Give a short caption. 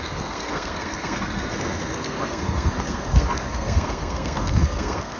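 Footsteps crunching in snow.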